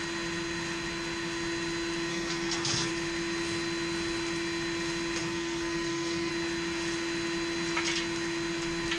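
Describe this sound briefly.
Steady electric motor hum with one strong constant tone, joined by a handful of brief, sharp metallic clinks scattered through.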